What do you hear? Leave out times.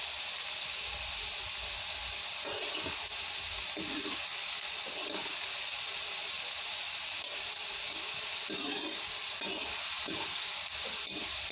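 Sliced onions frying in hot oil in a kadhai, a steady sizzle, as they brown toward light golden. A metal ladle stirs and scrapes against the pan now and then, in short clusters of strokes.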